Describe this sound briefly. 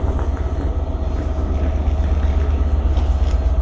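Class 67 diesel locomotive, a two-stroke V12, idling with its train at a standstill.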